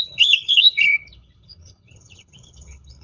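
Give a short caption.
Oriental magpie-robin (kacer) singing in full voice.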